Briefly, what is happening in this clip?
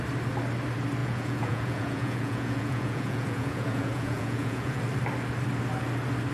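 A steady low mechanical hum with an even hiss, like a kitchen ventilation fan, with a few faint knife taps on a cutting board as boiled potatoes are cut into chunks.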